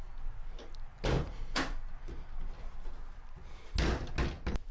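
Wooden chicken coop door being shut: two knocks, then a louder slam about three and a half seconds in, followed by two quicker knocks.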